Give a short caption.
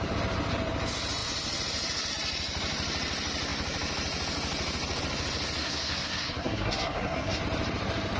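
Homemade engine-driven circular sawmill ripping a mahogany log.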